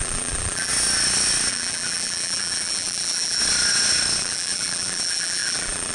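Power saw cutting into the roof for a ventilation opening: a high-pitched cutting sound starts just under a second in, breaks off briefly after about four seconds, then cuts again and stops near the end.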